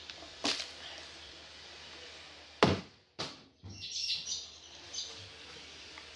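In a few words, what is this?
water bottle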